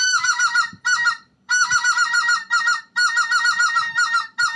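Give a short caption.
Speck (greater white-fronted goose) calling.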